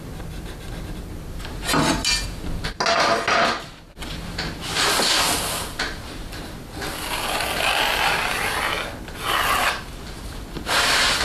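Aluminium Makita track-saw guide rail being slid and shifted across a plywood sheet: a string of rubbing, scraping strokes of up to a second each, with sharper knocks about one and a half and two and a half seconds in and another near the end.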